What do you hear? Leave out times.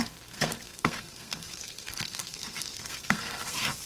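Butter, brown sugar and spices sizzling as they melt in a skillet, stirred with a slotted spatula that scrapes and taps the pan bottom over and over.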